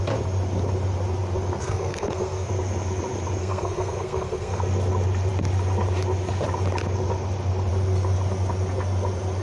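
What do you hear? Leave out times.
A pot of chicken feet soup boiling on the stove: irregular bubbling pops and crackles over a steady low hum.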